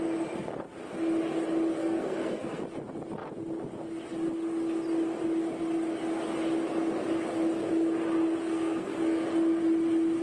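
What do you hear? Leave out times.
Airbus A330-300 airliner's turbine whine during pushback: a steady droning tone over a broad rushing hiss.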